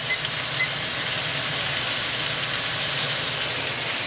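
Ground beef frying in a pan on the stove, a steady sizzle with a low hum underneath and two faint clinks in the first second.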